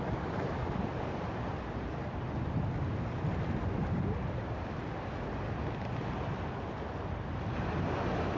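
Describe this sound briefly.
Sea surf washing over a rocky shore, with wind buffeting the microphone.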